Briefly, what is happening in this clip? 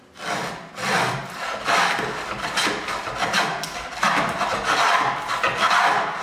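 An 1833 wooden plow plane cutting a groove along the edge of a board.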